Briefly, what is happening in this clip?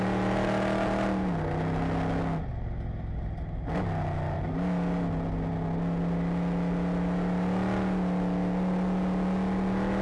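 Corvette Grand Sport race car's V8 running hard under racing load, heard from inside the car.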